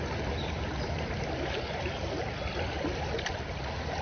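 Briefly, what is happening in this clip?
Shallow creek water running steadily over a rocky riffle, with a few brief faint clicks.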